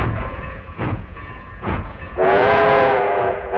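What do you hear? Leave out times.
A train passing.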